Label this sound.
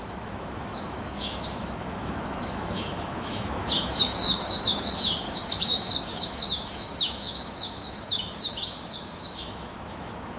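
bird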